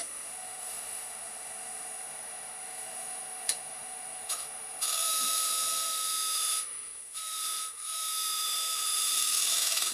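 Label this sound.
wood lathe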